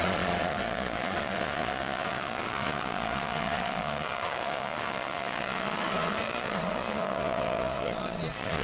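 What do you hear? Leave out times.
Off-road vehicle engines revving hard up a dirt hill climb, their pitch repeatedly rising and falling through gear changes.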